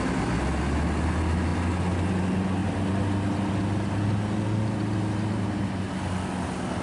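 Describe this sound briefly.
Hino tour bus's diesel engine running and pulling away past the camera, with its low drone rising and falling.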